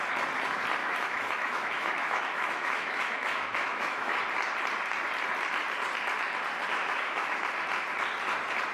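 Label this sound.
applause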